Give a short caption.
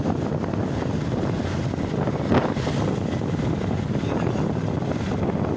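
Wind rushing over the microphone of an open vehicle moving along a road, over the steady running noise of the vehicle.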